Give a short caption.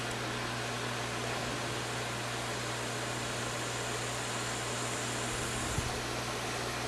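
Metal lathe running steadily with a low motor hum.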